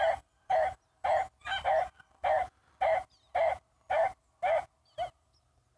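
A rabbit hound barking in a steady run of about two barks a second, the hunting dog giving voice out of sight in the cover. The barking breaks off about five seconds in, with two fainter barks after.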